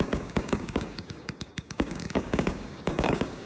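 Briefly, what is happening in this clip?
Fireworks display.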